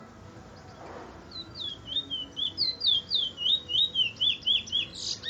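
Trinidad bullfinch (chestnut-bellied seed finch) singing: a quick run of slurred high whistled notes, about three or four a second, starting about one and a half seconds in and ending in a couple of louder, rougher notes.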